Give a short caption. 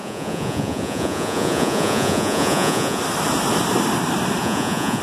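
Ocean surf breaking and washing up the beach, with wind buffeting the microphone.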